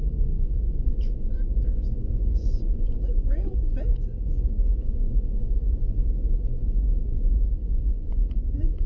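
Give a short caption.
A car driving along a country road, heard from inside the cabin: a loud, steady low rumble of road and engine noise.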